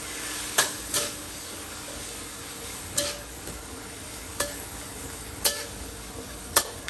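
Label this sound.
wok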